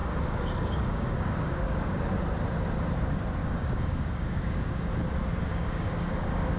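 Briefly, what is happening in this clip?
Steady traffic and road noise while moving along a busy city road: a continuous low rumble of engine and wind with a constant hiss.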